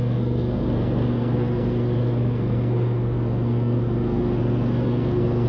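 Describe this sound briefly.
Riding lawn mower engine running steadily at constant speed while mowing, a steady, even hum.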